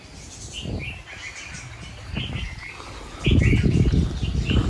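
Small birds chirping in short, repeated high calls. About three and a half seconds in, a louder low rumble on the microphone, from wind or handling, partly covers them.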